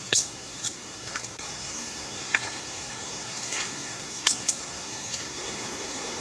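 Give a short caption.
Small fire of dry sticks being laid and lit.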